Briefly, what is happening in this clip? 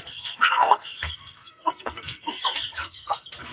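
Aseel chickens clucking while they peck food from a bowl, with many quick, irregular taps of their beaks against the bowl.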